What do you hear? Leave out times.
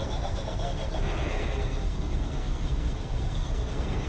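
Graphite pencil scratching across paper in continuous quick back-and-forth strokes, shading in a patch of parallel hatching.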